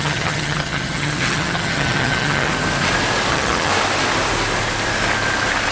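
Off-road vehicle crawling along a wet, muddy trail: a steady rushing noise of engine and tyres, with a thin high whine that comes in about two seconds in.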